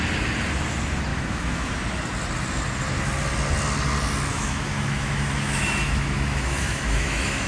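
City road traffic: a steady low rumble of vehicle engines, with a faint engine hum in the middle.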